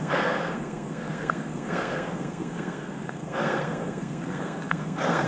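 A cyclist's breathing while riding: four soft breaths, about a second and a half apart, over a low steady hiss.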